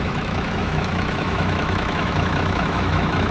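Twin inboard diesel engines of a 1996 Rodman 1100 Fisher idling steadily, heard close up in the open engine bay, shortly after a first-time cold start.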